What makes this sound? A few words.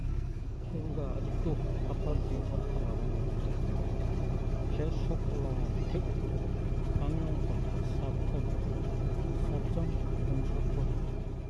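boat engine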